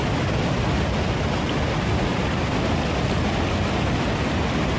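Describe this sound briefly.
Krka River cascades spilling over travertine steps: a steady, full rush of falling water.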